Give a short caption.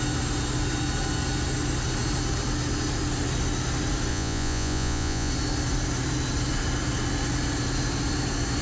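Boeing 747-200F turbofan engines running steadily at idle: a loud, even rumble with a high, constant whine over it.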